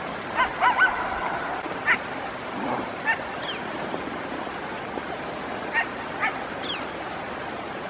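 Distant wild canid giving short, high yelping barks: a quick run of three about half a second in, then single calls and pairs scattered through, over a steady background hiss.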